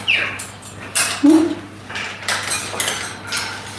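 Parrots clambering on a wire cage and play stand: scattered clicks and light metallic clinks of beaks and claws on the bars. A short falling chirp comes near the start, and a brief low call about one and a half seconds in.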